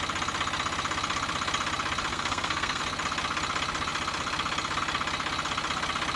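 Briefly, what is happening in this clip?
Swaraj 744 FE tractor's three-cylinder diesel engine running steadily at an unchanging speed.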